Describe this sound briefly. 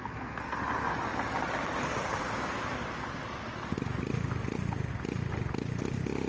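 Yamaha MT-03 motorcycle with a Takkoni aftermarket end silencer, run without its dB-eater, revving and pulling away in traffic.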